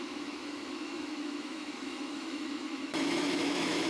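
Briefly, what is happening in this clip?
Steady drone of heavy machinery with a low hum.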